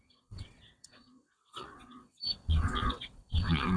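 Animal calls, faint at first and then louder as a run of short repeated calls from about two and a half seconds in.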